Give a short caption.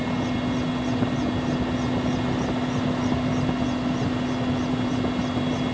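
Military helicopter in flight heard from inside the cabin: the steady whine of the turbine engines and the fast, even beat of the rotors.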